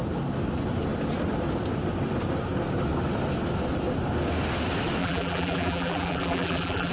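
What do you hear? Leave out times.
Running noise inside a Shonan Monorail car, a rubber-tyred suspended monorail under way: a steady rumble and rush.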